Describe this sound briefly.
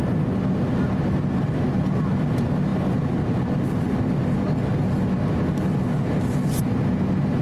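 Steady cabin noise of an Airbus A350-900 in flight, heard from a window seat over the wing: a constant low rumble of airflow and its Rolls-Royce Trent XWB engines, with a faint steady hum on top.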